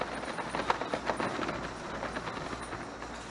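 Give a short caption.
Schwinn bicycle being ridden: a dense, irregular rattling and clicking of the bike's parts over a steady low rumble.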